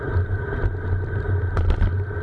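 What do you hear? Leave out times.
Road and wind noise picked up by a bicycle-mounted camera while riding among motor traffic: a steady rumble with faint steady hums and scattered sharp knocks.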